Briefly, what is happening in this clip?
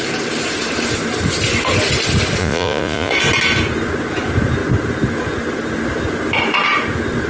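Metal clinks and knocks of an idli plate against a metal bowl as steamed idlis are turned out of it by hand, a handful of separate sharp strikes.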